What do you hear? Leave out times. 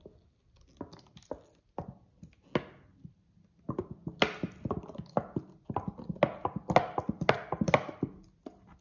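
Slime being squeezed from a plastic squeeze bottle and pressed and stretched by hand in a bowl of other slimes: irregular sticky squelches, pops and clicks.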